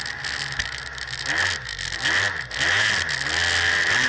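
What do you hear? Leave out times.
Jet ski engine revving up and down over and over as it runs across choppy water, with water spray rushing and splashing around the hull.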